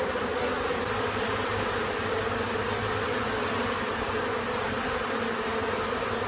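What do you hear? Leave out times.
Honeybees of an opened nucleus colony buzzing in a steady hum.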